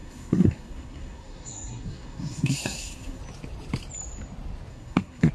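Cuban yoyo handline being cast and handled: a few scattered faint knocks, with a short hiss about halfway through.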